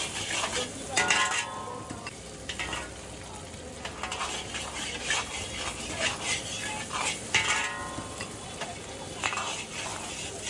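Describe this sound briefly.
Eggs sizzling in hot oil in a large wok as a metal ladle stirs and scrambles them, scraping and knocking against the pan. A few times the ladle strikes the wok with a ringing metallic clang.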